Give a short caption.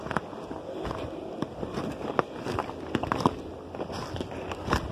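Footsteps through forest undergrowth, dry sticks and deadfall twigs cracking and snapping underfoot at irregular intervals, with voices talking faintly.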